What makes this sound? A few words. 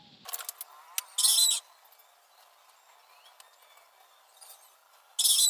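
bird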